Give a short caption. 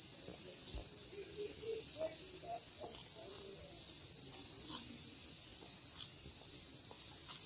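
Steady high-pitched insect chorus, like crickets, shrilling without a break, with a few faint crisp clicks as a tortoise bites and chews chayote and grass.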